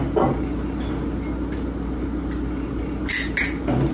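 Kitchen handling sounds: a sharp knock of something set down hard right at the start, a smaller one just after, then two short, high scraping hisses near the end.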